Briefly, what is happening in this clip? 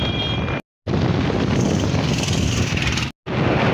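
Wind rushing over the microphone of a TVS motorcycle riding at about 95 km/h, with the engine's steady drone underneath.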